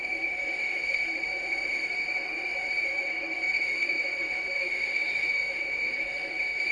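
Singapore MRT train running at speed, heard from inside the carriage: an even running noise with a steady high whine.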